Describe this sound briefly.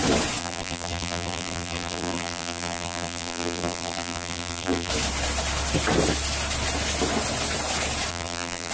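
Birds cooing in low, repeated calls over a steady hiss, with a few faint knocks.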